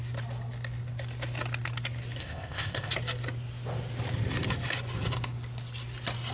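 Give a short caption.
Stiff paper rustling and crackling as hands fold and press a folded paper box flat, with a string of sharp clicks.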